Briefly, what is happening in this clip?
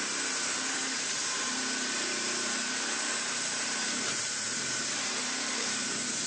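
1935 Hoover 825 upright vacuum cleaner running steadily as it is pushed back and forth over a rug: motor and fan whine with airflow noise, and its belt-driven brush roll works the carpet. The freshly restored machine runs like new.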